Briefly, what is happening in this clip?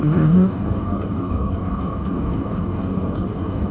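A person chewing a breakfast biscuit sandwich close to the microphone, with small clicks of chewing and the foil wrapper over a steady low hum inside the car.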